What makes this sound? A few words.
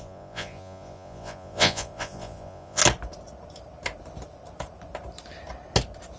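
controller housing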